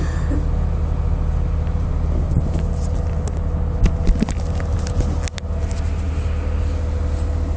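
Steady low rumble and hum of a train, with a few sharp clicks and rattles between about two and a half and five and a half seconds in.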